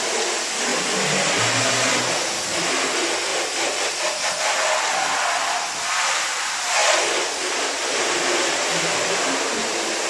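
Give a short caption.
Water spraying from a hose wand onto a helicopter's aluminium fuselage skin as a steady hiss, rinsing off the freshly applied Alodine conversion coating.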